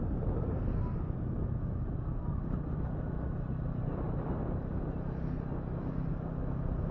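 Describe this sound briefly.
Yamaha R15 V3's single-cylinder engine running steadily while riding, with wind rushing over the microphone.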